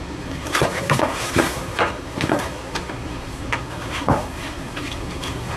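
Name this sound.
cat paws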